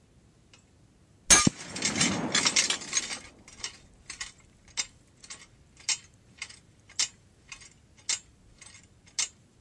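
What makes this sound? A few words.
steel target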